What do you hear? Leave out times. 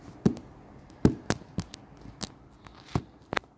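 Irregular sharp clicks and knocks of hard plastic toy pieces being handled and set down on a tabletop.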